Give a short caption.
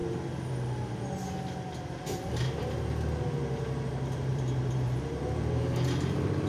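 A 2007 New Flyer D40LF transit bus under way, heard from inside the cabin: its 8.9 L Cummins ISL diesel and Allison automatic transmission running, the engine note rising and falling as the bus speeds up and slows.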